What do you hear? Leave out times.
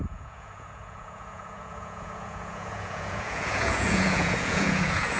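Class 222 Meridian diesel multiple unit approaching and passing at speed.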